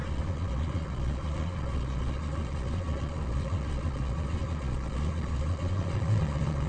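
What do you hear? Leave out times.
Buick Regal's V6 engine idling steadily.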